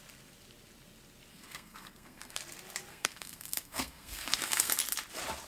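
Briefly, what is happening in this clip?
Snow fizz slime being stretched, folded and squeezed by hand, giving irregular crackling and popping.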